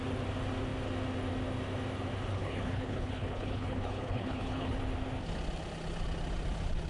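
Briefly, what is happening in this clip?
Claas Lexion combine harvester running steadily at working revs with a constant hum.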